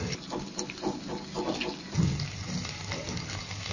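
Freshly added chopped onion sizzling in hot mustard oil in a kadhai, a steady frying hiss with small crackles.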